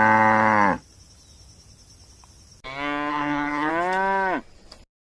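Two cow moos: the first ends about a second in, and a second, longer moo comes near the three-second mark and drops in pitch as it ends.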